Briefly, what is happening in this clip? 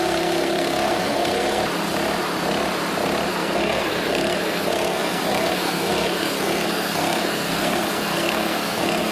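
NLB Spin Jet rotary surface cleaner blasting ultra-high-pressure water (40,000 psi) from its spinning nozzles onto a floor, making a loud, steady jet hiss.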